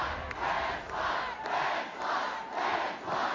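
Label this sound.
crowd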